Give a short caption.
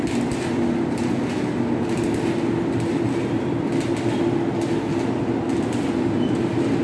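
Steel coil slitting line running: a steady machine drone with rattling clicks of steel strip.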